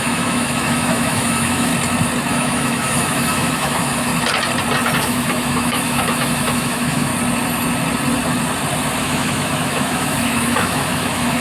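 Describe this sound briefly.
JCB 3DX backhoe loader's diesel engine running steadily under load while its backhoe digs, with a few sharp knocks of the bucket on soil and stones.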